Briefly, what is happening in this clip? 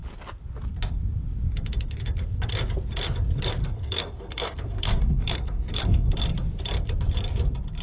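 Ratchet chain binder cranked to tighten a tie-down chain.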